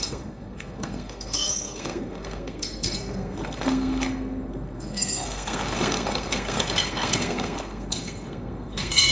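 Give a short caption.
Miniature stainless-steel toy kitchen utensils clinking against each other and being set down on a concrete floor: scattered light metallic clinks.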